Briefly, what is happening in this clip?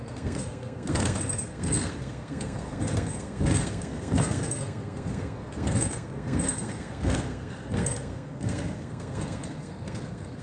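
Mercedes-Benz Citaro O530 city bus on the move, heard from inside near the front.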